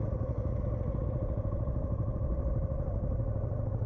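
Motorcycle engine running as the bike rolls slowly, heard from the rider's own bike: a steady low rumble with a constant drone above it.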